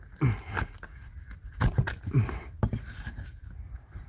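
A wild bamboo shoot being cut free at its base and worked out of damp soil: a handful of sharp chops and scrapes, about five strikes, with crunching of soil and dry leaves between them.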